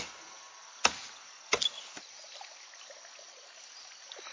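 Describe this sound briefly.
Cleaver chopping through dry, brushy plant stems.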